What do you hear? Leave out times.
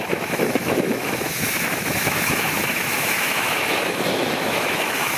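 Wind buffeting the microphone of a camera carried by a moving skier, a steady rumble.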